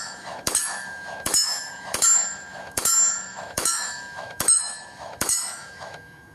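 A 9mm Glock pistol firing at steel targets: about eight evenly paced shots, a little under a second apart, each followed by the ring of the struck steel plate. The last shot comes about five and a half seconds in, and its ringing dies away.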